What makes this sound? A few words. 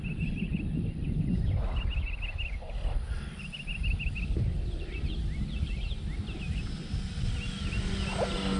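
wind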